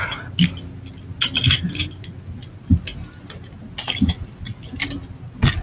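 Scattered light clicks and taps of handling, about a dozen spread over several seconds, with a louder knock near the end.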